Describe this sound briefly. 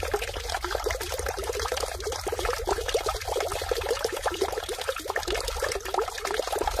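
Water steadily pouring and splashing into a round stone water basin (sugwak, a stone 'heobeok'). A low rumble comes and goes underneath.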